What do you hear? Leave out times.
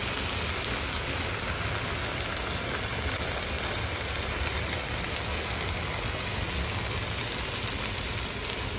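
Bitter melon and egg sizzling steadily in a hot wok as they are stir-fried, a constant frying hiss with a few faint small pops.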